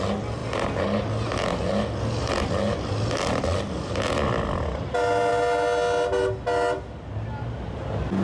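Semi-truck air horn sounding about halfway through: one long blast of a few seconds, then two short ones, a loud chord of several tones, over a crowd's voices.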